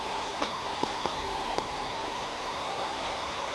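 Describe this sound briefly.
Steady rushing of a waterfall, the Crabtree Falls cascade.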